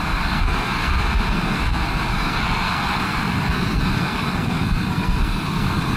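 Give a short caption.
Screwball ground fountain firework spraying gold sparks with a steady hiss.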